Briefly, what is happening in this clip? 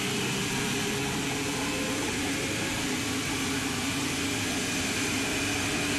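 Detroit Diesel Series 60 12.7-litre inline-six diesel and its variable-geometry turbocharger running under way, heard close up in the engine bay: a loud, steady drone with a thin high turbo whistle.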